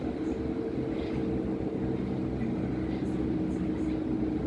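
Interior running noise of a Berlin U-Bahn class H01 train travelling at steady speed through a tunnel: a continuous rumble of the wheels on the rails with a steady low hum over it.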